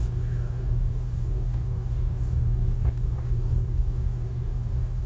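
Steady low hum with an even background hiss, the noise floor of an old studio recording, broken by a few faint clicks.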